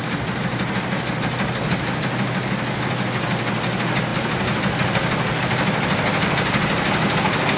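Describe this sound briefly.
Tracked rice combine harvester running steadily under load.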